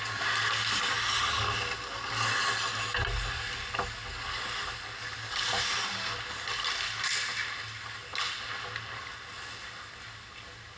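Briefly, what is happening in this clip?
Hockey skates scraping and carving on the ice close to the goal, with sticks and puck clacking.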